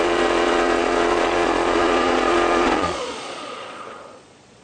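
Nespresso Vertuo's water pump running with a steady buzz as the storage cycle pumps the last water out of the system into the bowl. It cuts off suddenly about two and a half seconds in as the cycle ends, and a softer sound fades away over the next second or so.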